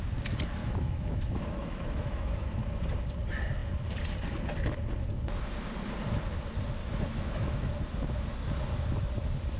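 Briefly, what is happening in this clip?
Wind rushing over an action camera's microphone, mixed with the rolling noise of a bicycle in motion: a steady low rumble with a faint steady hum and a few light clicks.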